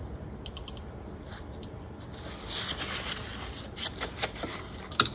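Small tabletop handling sounds from a glass ink dropper and bottles. A few quick light clicks come about half a second in, then scratchy rubbing around the middle, then one sharp tap near the end, the loudest sound.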